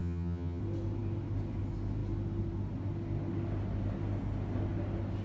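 Electrolux Professional WN6-14 front-load washing machine running, its drum turning the wet load with water sloshing over a steady motor hum.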